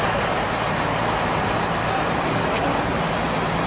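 Heavy diesel machinery running steadily, a constant low hum under a dense wash of noise, typical of the mobile crane's engine working during the lift of a railway coach.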